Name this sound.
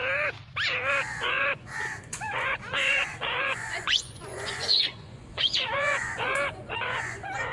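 animal calls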